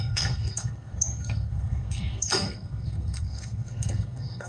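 A spanner clicking and clinking against the bolts of a monoblock water pump's casing as they are worked loose. The ticks come a few at a time, the loudest about two and a half seconds in.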